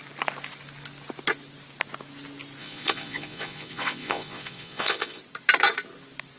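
Hoof nippers cutting through the toe of a chronically foundered pony's front hoof wall: a few sharp snaps, loudest near the end, with smaller clicks between. The dead, overgrown toe in front of the damaged lamina is being taken off.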